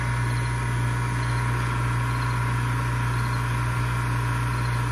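Steady low electrical hum with a faint high whine, and a faint blip that repeats about once a second.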